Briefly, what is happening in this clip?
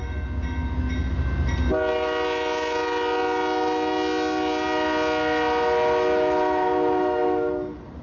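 GE Dash 9 diesel locomotive sounding its multi-note air horn in four blasts as it approaches, the last one held longest, over a low engine rumble.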